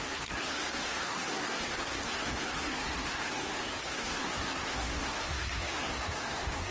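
Small waves washing onto a stony beach, a steady hiss of surf, with a few faint sharp clicks and some low wind rumble on the microphone near the end.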